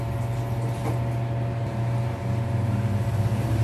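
A steady low machine hum with a few faint steady tones above it, under faint handling of wires on the fan stator.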